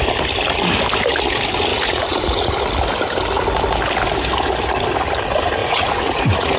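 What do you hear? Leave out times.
Water trickling and pouring steadily, with small splashes and clicks of water against hands and a fish being lowered into a pond.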